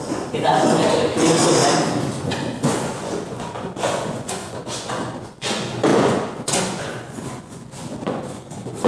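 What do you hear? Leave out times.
Scattered knocks, taps and thuds of an electrical control panel box being handled, its hinged door swung open and its inside worked on, with people talking in the background.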